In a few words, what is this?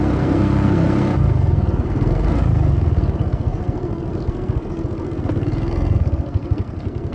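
motorcycle rickshaw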